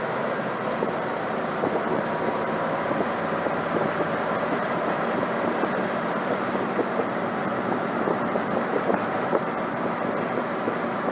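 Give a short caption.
Cabin noise of a Scania OmniCity single-deck bus on the move: steady engine and road noise with constant rattling of loose panels and fittings, a sign of a worn-out bus.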